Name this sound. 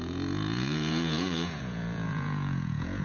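dirt bike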